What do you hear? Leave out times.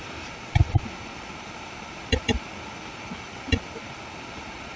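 Computer mouse buttons and keyboard keys clicking: sharp single clicks and quick pairs.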